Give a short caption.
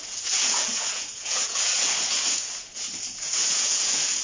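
Plastic packaging crinkling and rustling in short bursts as a clear acrylic fridge storage container is unwrapped from its bag by hand.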